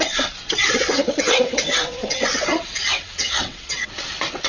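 A spoon scraping and clacking in a heavy-bottomed kadhai, repeated strokes that stir chopped onions, green chillies and tomatoes frying in oil.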